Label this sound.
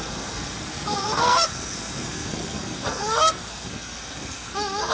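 goose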